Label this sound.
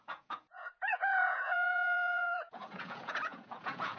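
chicken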